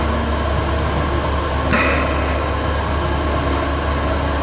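A spatula stirring hot raspberry syrup in a stainless-steel saucepan, with a short scrape about two seconds in, over a steady low mechanical hum.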